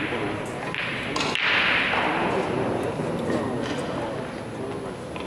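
Sharp clicks of carom billiard balls striking one another in a large hall with some echo. There are several, and the loudest is a pair a little over a second in, over a steady murmur of voices.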